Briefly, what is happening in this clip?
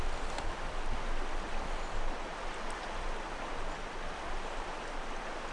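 Shallow river rushing steadily over stones.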